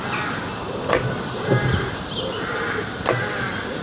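A kitchen knife knocking sharply on a wooden chopping board twice, about two seconds apart, while a vegetable is chopped by hand.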